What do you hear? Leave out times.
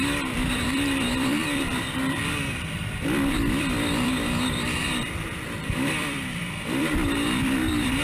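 KTM motocross bike's engine heard onboard, revving up and dropping back again and again as the rider accelerates, shifts and shuts off around a dirt track. A constant low rumble of wind and knocks from the bumps runs underneath.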